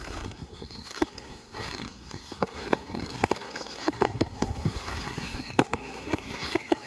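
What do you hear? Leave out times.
Fireworks cakes firing nonstop.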